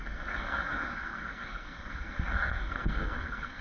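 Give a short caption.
Skis sliding and scraping over chopped-up piste snow on a downhill run: a continuous swishing hiss with low rumbling swells. A few sharp knocks break through.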